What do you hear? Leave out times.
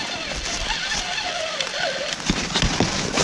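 A pike being landed into a boat with a landing net: water splashing and sloshing as the net goes in, with several sharp knocks and clatters of the net and gear against the boat.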